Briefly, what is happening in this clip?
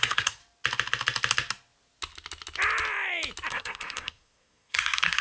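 Typing on mechanical keyboards fitted with thick ABS G.Skill Crystal Crown keycaps: one floating-key board on Kailh Silver switches and one dampened board on Kailh Silent Pink switches. The keys sound solid rather than clanky. The typing comes in about a dozen short takes with silent cuts between them, some louder than others.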